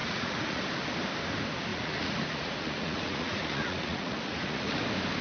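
Ocean surf washing steadily onto a sandy beach and rocky reef, with wind buffeting the microphone.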